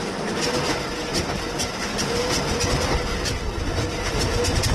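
Hawker Hurricane Mk XII's Packard Merlin V-12 being turned over by its starter during a start attempt, the propeller turning slowly: a steady starter whine with a rhythmic clatter. Near the end a louder low rumble builds up.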